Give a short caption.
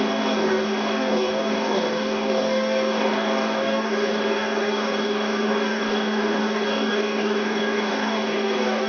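Tractor-driven farm feed machinery running steadily: a constant engine drone with a strong steady hum.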